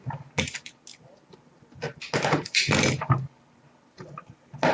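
Cardboard and plastic packaging of a trading-card box being handled and opened: a series of short clicks and rustles, densest and loudest about halfway through.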